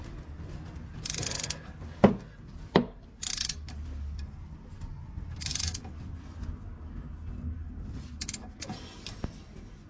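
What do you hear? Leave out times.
Hand tools and parts being handled during an axle oil change: scattered metallic clicks and knocks.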